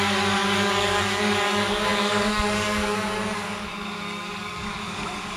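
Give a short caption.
DJI Mavic Air 2 quadcopter drone's propellers buzzing as it hovers close by, with the pitch wavering briefly mid-way as it manoeuvres.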